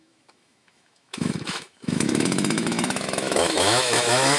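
Two-stroke chainsaw being started: quiet at first, a short burst of firing about one and a half seconds in, then it catches about two seconds in and runs, revved up and down.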